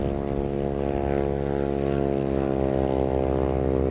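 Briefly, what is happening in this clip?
Air Tractor turboprop agricultural planes taxiing, with a steady propeller and engine drone.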